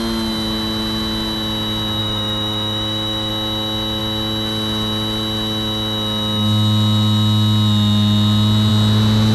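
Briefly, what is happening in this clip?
Bixler 2 model plane's electric motor and pusher propeller heard from a camera mounted on the plane.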